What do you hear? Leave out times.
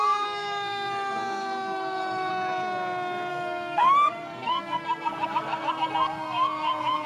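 Several fire engine sirens sounding at once as the trucks pass, mixing fast repeating yelps with long, slowly falling wails.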